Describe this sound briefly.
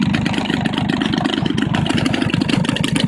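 Engine of a large-scale radio-controlled Yak 54 model aeroplane running on the ground.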